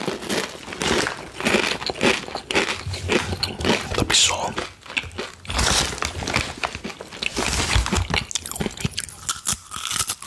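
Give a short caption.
Close-miked crunching and chewing of Takis Intense Nacho rolled tortilla chips: dense, rapid crisp crunches as the chips are bitten and chewed, with brief softer gaps.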